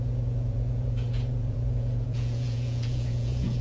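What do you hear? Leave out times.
Steady low hum and rumble of the interrogation-room recording, with a few faint knocks and rustles of movement in the room.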